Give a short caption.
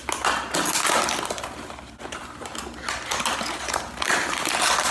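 Paper carton of Koala's March biscuits being torn open by hand and its foil inner bag pulled out, crinkling.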